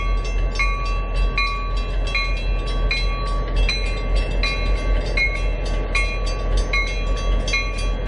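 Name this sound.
crossing bell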